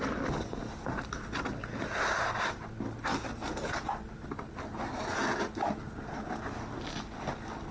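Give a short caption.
Cardboard shipping box being unpacked by hand: cardboard flaps and inserts scraping and tearing, shredded-paper padding rustling, and plastic bubble wrap crinkling, with scattered sharp knocks of cardboard against the wooden table.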